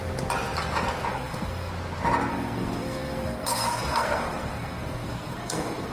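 A metal perforated spoon and wire strainer clinking and knocking against a steel kadai while fried potatoes are lifted out of hot oil: about six sharp, ringing clinks, irregularly spaced.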